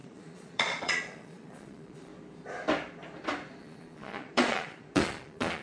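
Kitchenware clattering on a counter as a ceramic bowl and blender parts are handled: about seven sharp knocks, the loudest in the last second and a half.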